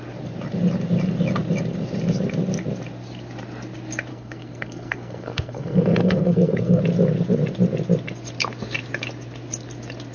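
Cat licking paste treat from a squeeze tube: small wet lapping and smacking clicks, with two stretches of low rumbling, about half a second in and about five and a half seconds in.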